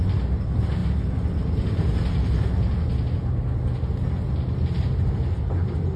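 Los Angeles Metro bus running, heard from inside the cabin as a steady low engine and road rumble.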